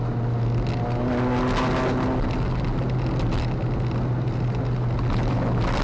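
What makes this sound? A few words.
car engine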